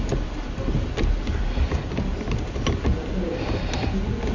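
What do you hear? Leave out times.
Scattered light metal clicks and knocks of a socket and extension bar turning off a steering wheel's centre nut, at uneven intervals, over a steady low rumble.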